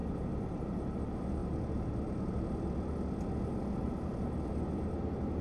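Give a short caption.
Car engine and road noise heard from inside the moving car's cabin at low speed, a steady hum.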